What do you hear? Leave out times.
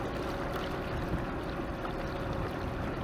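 A 2,000-watt e-bike motor in an old Sears outboard shell, driving a small boat: a steady electric whine over the rush and splash of water.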